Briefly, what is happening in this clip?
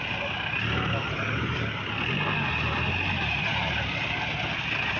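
Mahindra Bolero jeep's engine running as the jeep is driven slowly on a gravel road.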